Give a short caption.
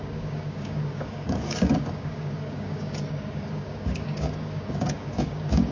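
Frozen green chillies being rinsed by hand in water in a stainless steel bowl: small splashes and knocks against the steel.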